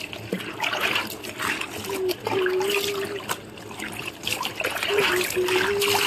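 Water poured from a plastic mug splashing and trickling over a person and a wet cloth sari, in several uneven pours.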